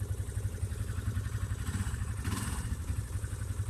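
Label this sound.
motorcycle engine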